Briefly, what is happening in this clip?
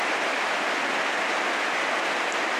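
Steady rushing of whitewater river rapids over rocks.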